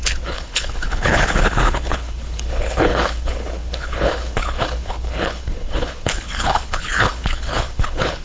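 Teeth biting into and crunching a chunk of frozen shaved ice, then chewing it: a dense run of sharp cracks and crackles as the ice breaks up in the mouth.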